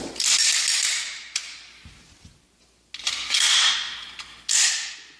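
Metallic clicks and clacks of a semi-automatic pistol being handled and reloaded: a dull knock, then a quick run of clicks, a magazine being seated about three seconds in, and a single sharp clack near the end.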